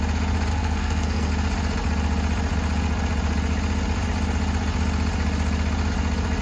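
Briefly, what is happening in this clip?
Engine on the cutting head of a Norwood HD38 portable bandsaw mill running at a steady idle.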